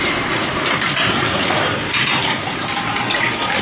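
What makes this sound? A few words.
coconut machine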